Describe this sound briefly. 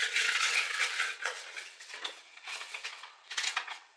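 Folded paper lot slip being unfolded by hand: irregular crinkling and rustling with many small clicks.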